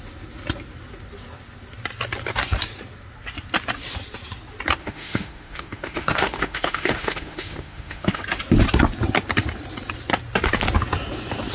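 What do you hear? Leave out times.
Baby chinchillas scampering and hopping on a cloth-covered pen floor: irregular rustling and crinkling, with scattered sharp scratches and taps.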